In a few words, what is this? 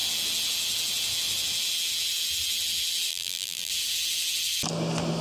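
cicada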